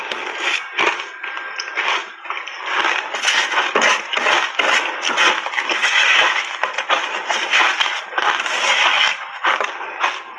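Shaved ice coated in matcha powder crunching between the teeth in big bites: a dense, unbroken run of sharp cracks and crackles, with brief lulls about two seconds in and near the end.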